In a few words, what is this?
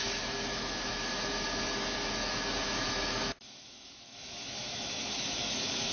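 CNC machine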